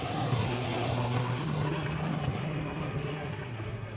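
Fire truck's engine running as it drives past on a wet road, over a steady hiss; the sound eases off near the end as the truck pulls away.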